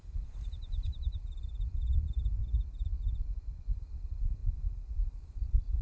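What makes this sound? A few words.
insect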